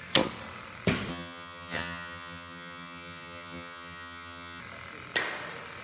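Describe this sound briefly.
Sharp thwacks of baseballs in an indoor batting cage, pitched balls striking the bat, netting or backstop. There are six impacts in three groups.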